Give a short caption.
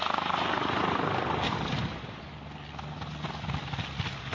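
Helicopter flying low past, its rotor and engine whine rising and falling in pitch as it passes.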